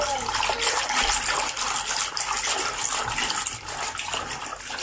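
A hand stirring warm yeast water, with salt and sugar dissolved in it, in a plastic basin: continuous swishing and sloshing of the water, the first stage of mixing bread dough.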